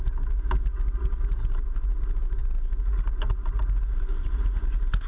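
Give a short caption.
Sportfishing boat's engines running, a loud steady low rumble, with a scattering of short sharp clicks.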